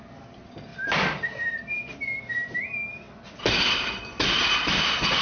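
A person whistling a short wavering tune, starting just after a thump about a second in. From about three and a half seconds in there is a louder stretch of rattling, clattering noise with several sharp knocks, lasting about two and a half seconds.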